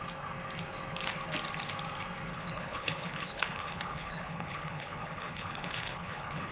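Scissors cutting and poking at a taped parcel's wrapping: scattered scratchy crinkles and clicks, the sharpest one near the end, over a steady low hum.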